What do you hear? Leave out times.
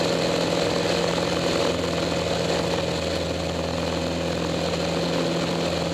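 Pitts S-2A biplane's six-cylinder Lycoming engine and propeller running steadily, heard from inside the cockpit with rushing wind, the engine note shifting slightly a few times.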